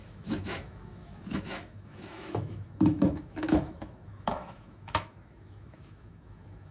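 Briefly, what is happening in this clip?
A glass lid set down on a frying pan.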